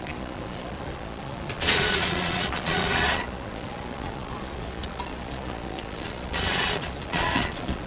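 Banknote acceptor of a cash-only subway ticket vending machine drawing in a 50,000-won bill: its feed mechanism runs for about a second and a half starting about one and a half seconds in, then runs twice more briefly near the end as the note is taken in.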